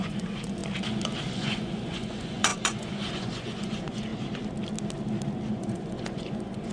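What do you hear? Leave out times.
Diced pork and onion sizzling as they fry in lard in a pan, stirred now and then, with several sharp clicks of the utensil against the pan.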